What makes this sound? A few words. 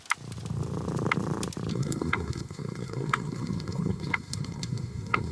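cat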